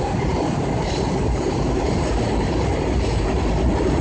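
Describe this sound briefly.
Washington Metro Orange Line train running at speed, heard from inside the car: a steady rumble of wheels on the rails.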